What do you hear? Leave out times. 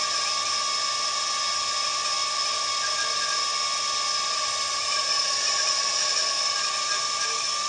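Bauer high-pressure air compressor running, a steady mechanical drone with a constant high whine and hiss.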